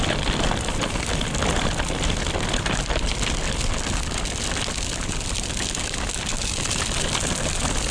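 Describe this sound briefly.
Stroller wheels rolling steadily along the ground: a continuous gritty crackle made of many fine clicks, with a low rumble underneath.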